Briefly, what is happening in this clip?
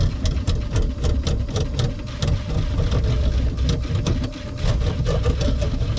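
Power drain-cleaning machine running with its cable spinning in the kitchen sink drain line, a steady motor hum under constant clicking and rattling, as it works through a greasy clog.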